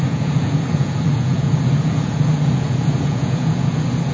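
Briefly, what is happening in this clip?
Steady low background hum with a faint hiss, unchanging throughout.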